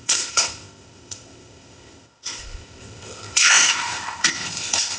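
A steel spoon stirring raw peanuts dry-roasting in a kadai: the spoon scrapes the pan and the peanuts rattle against the metal in repeated strokes. The strokes are sparse at first and become louder and denser after a brief break about halfway through.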